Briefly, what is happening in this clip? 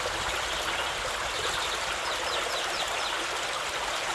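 River water rushing over rocks, a steady flowing sound, with a few short high chirps scattered over it.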